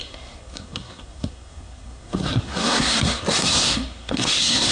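A cardboard camera box being handled: quiet at first with a few light ticks, then from a little over two seconds in the cardboard slides and rubs under the hands in several scratchy strokes, with a few soft knocks.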